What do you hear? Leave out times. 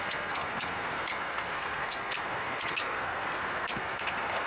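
Light metallic clicks and taps over a steady hiss as a brass spirit burner is handled.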